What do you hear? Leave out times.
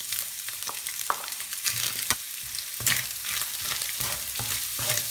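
Diced red onions sizzling as they fry in a hot pan of browned ground beef and bacon fat, stirred with a wooden spatula that scrapes and knocks against the pan.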